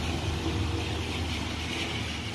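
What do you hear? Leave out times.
Heavy rain falling steadily in a thunderstorm.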